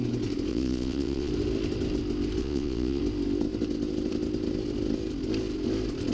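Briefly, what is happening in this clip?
2016 KTM 200 XC-W single-cylinder two-stroke dirt bike engine running under way through its FMF Turbine Core silencer, revs wavering up and down slightly with the throttle.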